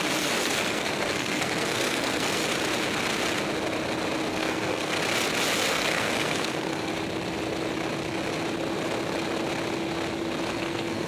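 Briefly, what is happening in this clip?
Honda CBR954RR's inline-four engine pulling at highway speed, its note rising slowly and steadily as the bike gains speed, under a loud rush of wind over the rider-mounted camera that swells and eases in gusts.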